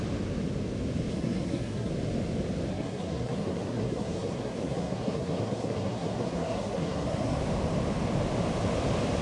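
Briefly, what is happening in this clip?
Ocean surf breaking and washing up a sandy beach.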